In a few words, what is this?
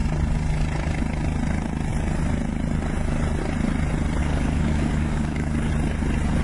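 helicopter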